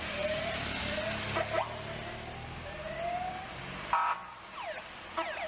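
Police sirens on passing police vehicles: a siren tone slides up slowly again and again over engine rumble. About three and a half seconds in, a short loud tone sounds, followed by three quick falling siren chirps about half a second apart, and a long rising wail starts near the end.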